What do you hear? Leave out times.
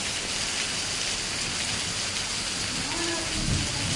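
Heavy rain falling steadily in a thunderstorm, a constant hiss.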